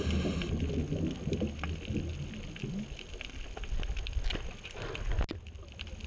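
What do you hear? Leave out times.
Scuba diver breathing through a regulator underwater.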